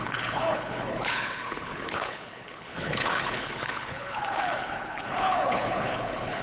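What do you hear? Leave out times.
Youth ice hockey on an indoor rink: skate blades scraping the ice and sharp knocks of sticks and puck, with indistinct children's and adults' voices calling out, over a steady low hum.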